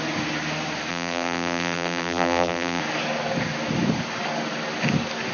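Outdoor background noise: a steady low hum under an even hiss, with a few soft low sounds about halfway through and near the end.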